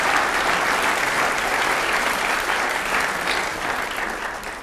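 Theatre audience applauding, many hands clapping steadily, fading away over the last second or so.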